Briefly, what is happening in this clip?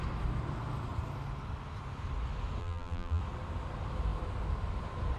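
Road traffic with heavy vehicle engines running steadily.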